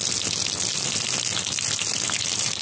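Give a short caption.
Steady rain falling: a dense, even patter of countless small drop hits with a bright hiss.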